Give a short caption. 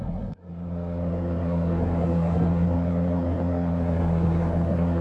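Compact tractor engine running steadily, driving a PTO-powered prototype stump grinder with a high-speed rotor that spins sideways.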